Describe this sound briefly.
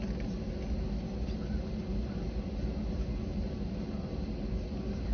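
Airbus A321 jet engines at low power heard inside the passenger cabin as the airliner taxis: a steady, even rumble with a faint high whine above it.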